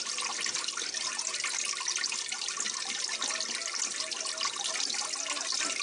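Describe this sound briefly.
Water trickling and splashing steadily into a small turtle tank, churning the surface.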